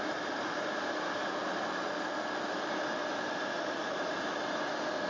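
A vacuum cleaner and a tool and cutter grinder's wheel spindle running together, a loud steady hiss with a few held tones. The wheel is spinning free, just short of touching the end mill.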